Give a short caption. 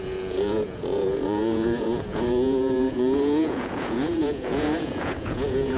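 Dirt bike engine heard close up from on board, revving up and dropping again and again as the rider accelerates and shifts along a dirt motocross track.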